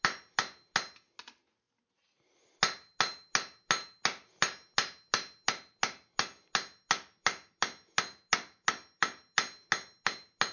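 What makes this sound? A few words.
hammer on anvil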